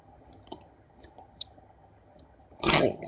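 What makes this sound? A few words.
snack bag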